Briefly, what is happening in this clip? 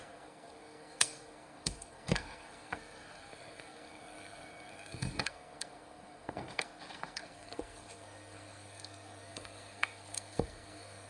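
Wooden spatula and chopsticks tapping and scraping against a ceramic-coated frying pan as a thin layer of egg is spread and rolled into a tamagoyaki.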